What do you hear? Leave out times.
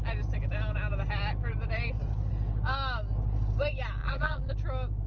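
Steady low drone of a Chevy pickup's engine and road noise heard inside the cab while driving, under a woman's voice.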